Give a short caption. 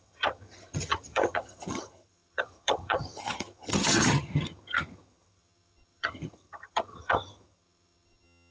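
Steel combination wrench clicking and clinking on a battery cable terminal clamp as the nut is worked, in quick irregular taps with short pauses.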